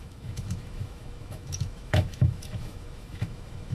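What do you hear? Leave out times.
Manual caulking gun being squeezed to push out silicone, its trigger and plunger clicking.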